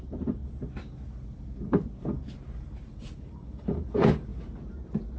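Scattered clicks and knocks of 3D-printed plastic battery-enclosure pieces being pressed and slid together on a workbench, with the loudest knock a little over three and a half seconds in.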